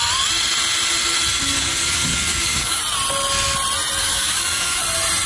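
Makita DTD157 brushless 18V cordless impact driver running free with no load: a steady high motor whine whose pitch steps down and back up a few times as the speed changes.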